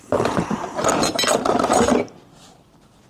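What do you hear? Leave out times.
Small metal jewelry jingling and clinking as it is handled and rummaged through in a box.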